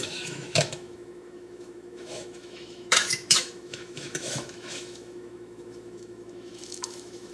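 Scattered metal clinks as drained pasta is tossed in a stainless steel colander in a steel sink, the loudest two close together a little past two and a half seconds in. A faint steady hum runs underneath.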